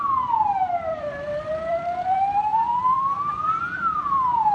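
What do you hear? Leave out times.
Ambulance siren wailing in a slow cycle.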